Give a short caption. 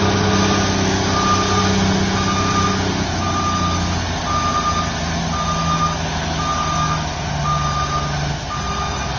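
Caterpillar 140H motor grader reversing away.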